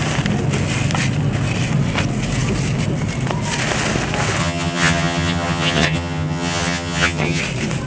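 Dry, molded cylinder of red sand crumbled apart by hand: a gritty crunching with loose grains and clumps falling, broken by a sharp crack about five and a half seconds in.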